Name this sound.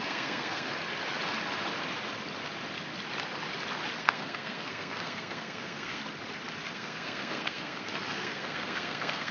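waves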